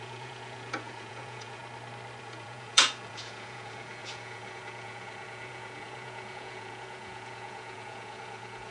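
Electric motor of a display turntable humming steadily as it rotates. A sharp click comes about three seconds in, with a fainter one about a second in.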